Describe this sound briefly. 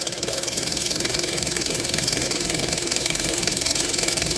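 A motor-driven machine spinning up.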